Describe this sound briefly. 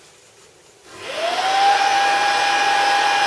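A switch clicks on and the two microwave-oven transformers of a homemade arc welder hum steadily at mains frequency, running without load while its open-circuit output of about 40 V is measured.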